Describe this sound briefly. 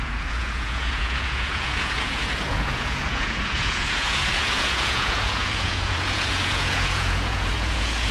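Tram in motion.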